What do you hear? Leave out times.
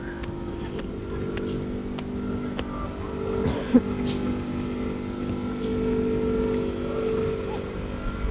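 An engine runs steadily, humming with a slightly wavering pitch and swelling at times, along with a few light footsteps on concrete.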